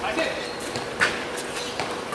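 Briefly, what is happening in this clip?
A basketball bouncing and being dribbled on an outdoor court, with irregular sharp thuds.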